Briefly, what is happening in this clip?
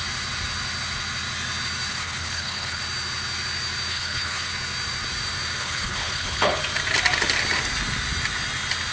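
An engine running steadily with an even low hum.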